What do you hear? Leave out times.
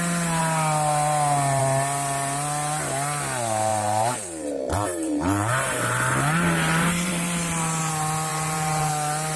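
New West two-stroke chainsaw cutting through a rubber tree trunk, its engine pitch repeatedly sagging under load in the cut and climbing again as the throttle is opened.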